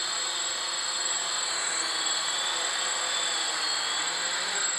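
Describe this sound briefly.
Multirotor drone's electric motors and propellers buzzing steadily as it flies and hovers low, the pitch wavering up and down with throttle changes.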